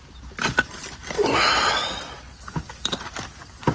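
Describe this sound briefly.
Kittens eating: scattered small clicks and crunches.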